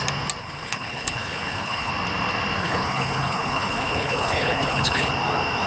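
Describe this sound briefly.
A steady, unbroken high-pitched drone over a low hum.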